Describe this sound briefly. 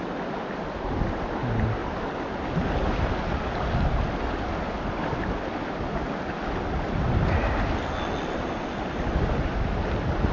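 Fast, shallow river water rushing over rocks in a riffle, a steady rush of whitewater.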